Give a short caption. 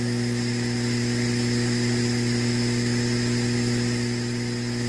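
Steady electrical mains hum with an even background hiss, holding level throughout.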